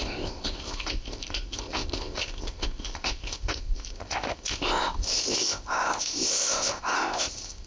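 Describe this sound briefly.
Close-miked crunchy chewing and biting: a person eating a fried chicken-leg roll and a stuffed flatbread, with many quick irregular crunches throughout.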